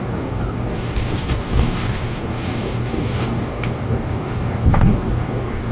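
Handling sounds in a small room over a steady low hum: light rustling with a couple of small clicks, then a single dull thump about four and a half seconds in.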